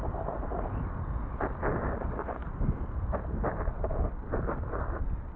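Wind rumble on the GoPro's microphone and tyre noise from a BMX bike rolling downhill on asphalt, with an irregular run of sharp knocks and rattles from about one and a half seconds in until near the end.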